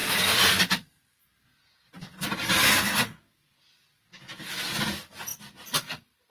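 Dometic motorhome cassette blackout blind being pulled down and let back up, its bar sliding along the side rails with a rubbing rasp, three runs of about a second each. A test after refitting the frame: the blind now runs down fully without jamming.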